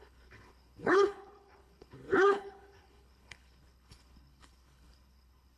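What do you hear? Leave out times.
Great Dane barking aggressively in short bursts: two barks.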